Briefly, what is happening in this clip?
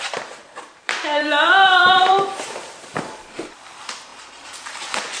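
Cardboard packaging of an iMac box being opened and handled, with scrapes, rustles and sharp knocks as lid flaps and inserts are pulled out. Three short wordless vocal sounds with rising and falling pitch break in.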